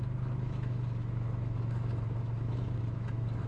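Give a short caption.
Quad bike (ATV) engine running at a steady low engine speed while riding over gravel, a constant low drone with rough noise from the ride over it.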